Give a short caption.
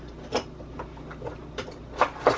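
Light knocks and clatters of kitchen things being handled.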